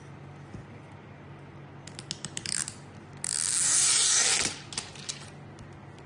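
Thin plastic film being pulled and peeled during a tempered-glass screen protector fit: a quick run of crackles that grows louder, then a loud steady rasp for about a second, and a single click near the end.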